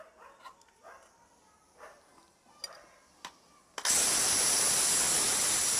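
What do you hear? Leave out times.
A few light knocks.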